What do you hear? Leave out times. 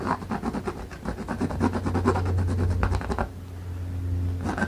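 Pencil scratching on a canvas in quick back-and-forth shading strokes, faint.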